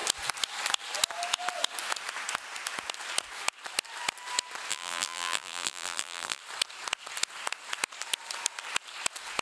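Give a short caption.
Audience applauding after a spoken-word performance.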